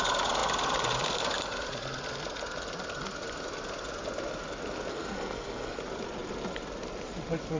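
Small live-steam garden-railway locomotive passing close: rapid exhaust chuffing and steam hiss, loudest in the first second and a half, then quieter and steady as the train runs away.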